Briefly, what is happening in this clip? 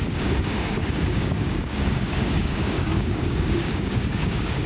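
Freight train's hopper cars rolling past close by: a steady, loud rumble and rattle of steel wheels on the rails.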